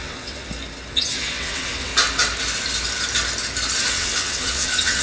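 Chilli-coated fish pieces sizzling in hot oil on an iron tawa: the sizzle jumps up sharply about a second in as a piece goes down and carries on as a steady hiss with scattered crackles.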